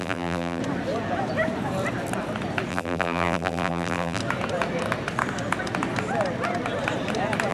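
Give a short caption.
Background chatter of many people talking outdoors.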